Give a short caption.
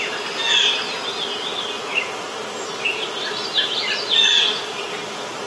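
Birds calling outdoors: several quick downward-sliding calls and scattered chirps over a steady low buzz.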